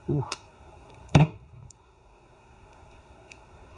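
TwoSun titanium-handled folding knife's blade snapping shut once, sharply, about one and a half seconds in, after its front-mounted lock lever is lifted to release it. A couple of faint clicks follow.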